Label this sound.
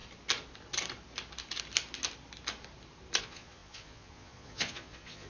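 train set pieces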